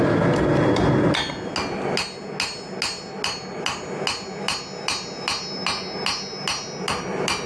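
Hand hammer striking a red-hot knife blade on an anvil in a steady rhythm of about two and a half ringing blows a second, starting about a second in. Before the blows, the forge gives a steady rushing roar.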